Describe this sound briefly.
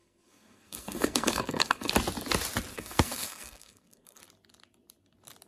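Plastic sack of dry dog food crinkling as it is handled.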